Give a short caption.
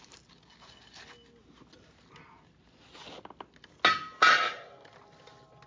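Steel harrow discs and spacers clinking, scraping and clanking as they are worked off a disc harrow's square gang shaft.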